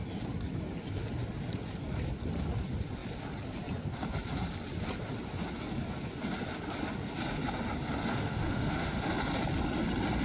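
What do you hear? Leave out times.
Wind buffeting the microphone over choppy water.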